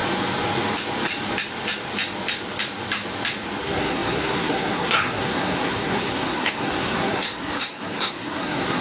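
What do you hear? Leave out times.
Blacksmith's hand hammer striking a glowing iron rod on an anvil, forging it into shape.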